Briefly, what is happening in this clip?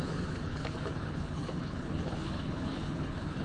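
Steady low rumble of a running engine, with a few faint clicks.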